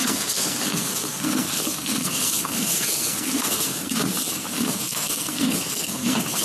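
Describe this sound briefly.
Horse munching hay.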